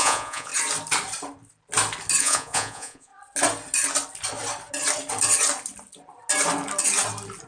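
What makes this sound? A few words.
spatula in wok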